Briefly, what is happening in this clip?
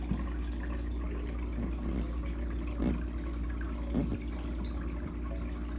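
Turtle tank at rest.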